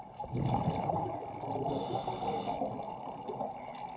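Underwater scuba breathing heard through the camera housing: exhaled bubbles rumbling and gurgling from a diver's regulator, with a brief regulator hiss about two seconds in.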